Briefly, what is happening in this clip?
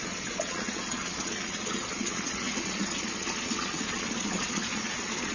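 Water pouring steadily into a large fish tank from an inflow outlet, a continuous gushing splash onto the surface.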